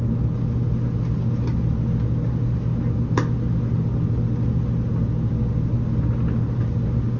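A steady low hum of background room noise, with tarot cards being handled and laid down on a velvet cloth: a faint click near two seconds in and one sharper click about three and a half seconds in.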